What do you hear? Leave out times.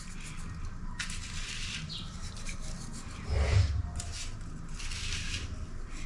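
Salt being handled from a small plastic tub and sprinkled by hand into a pot of soup: irregular light rubbing and scratching of fingers and plastic. A steady low hum runs underneath.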